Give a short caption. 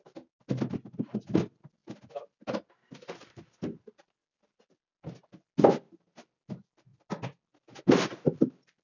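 Irregular knocks, bumps and clatter of laminated board cabinets being carried and fitted against a wall.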